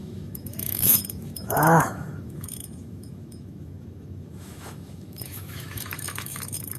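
Ryobi Smurf spinning reel being wound in on a hooked fish: a light rattling, scraping clicking of the handle and rotor, with fine rapid clicks building near the end. A sharp knock about a second in and a short call-like sound, the loudest thing, near two seconds in.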